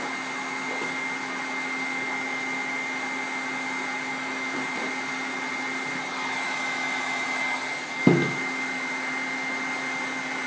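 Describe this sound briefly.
Hot-air heat gun blowing steadily with a high whine, heating vinyl wrap film as it is stretched.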